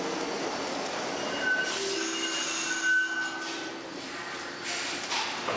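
R62A subway train braking to a stop in the station, with a steady rumble and squealing tones as it slows, then its doors sliding open about five seconds in.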